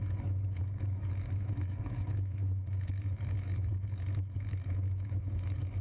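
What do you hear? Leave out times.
Steady, loud low rumble of a bicycle rolling over pavement, picked up as frame vibration by a seat-post-mounted GoPro in its housing, with small irregular knocks from bumps in the surface.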